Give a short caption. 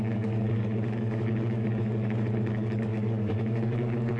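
Six brushless motors and 10-inch propellers of a hexacopter, a DJI F550 copy, humming steadily in flight, heard loud and close from a camera mounted on the craft.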